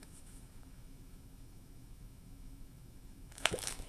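Cross-stitch pattern sheets in plastic sleeves being handled and shuffled, faint rustling over a low room hum, with a short sharp crinkle near the end.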